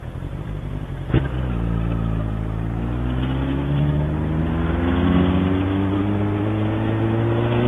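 Motorcycle engine running at low revs, a single sharp click about a second in, then the engine note rising slowly and steadily as the bike gathers speed.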